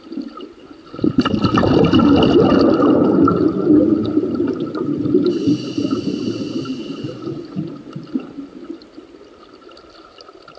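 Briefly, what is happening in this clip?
A scuba diver's breathing heard underwater.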